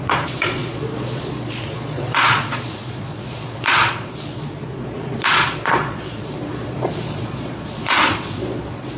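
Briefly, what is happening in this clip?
Knife slicing tomatoes on a cutting board.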